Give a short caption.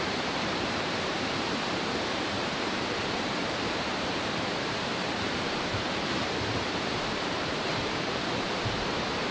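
Steady rushing of Shiraito Falls, hundreds of large and small streams of spring water pouring down a curved cliff face.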